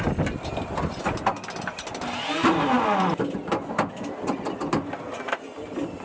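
Irregular sharp taps and knocks of a hammer working on the PVC spandrel ceiling panels and their trim. About two seconds in, a passing motor vehicle's engine rises over them and its pitch drops as it goes by.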